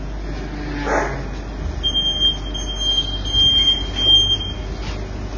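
Electromagnetic library security gate alarm sounding: a high-pitched steady beep that starts about one and a half seconds in and comes in a few pulses over about two and a half seconds, set off as a person walks through the gate. A steady low hum runs underneath.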